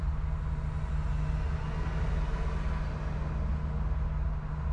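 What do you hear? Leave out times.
Steady low rumble of road traffic and idling vehicles.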